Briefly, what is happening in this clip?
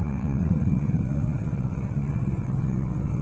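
A steady low mechanical hum, with a few light knocks as a rubber V-belt is worked by hand onto the pulleys of a belt-driven air compressor.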